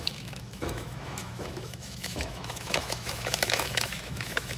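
Packaging crinkling and rustling in the hands as a mystery squishy pack's contents and paper checklist are handled: irregular small crackles, busier in the second half.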